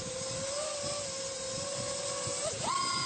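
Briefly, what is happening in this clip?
Brushless electric motors and propellers of a small RC quadcopter, whining at a steady pitch with slight wobbles.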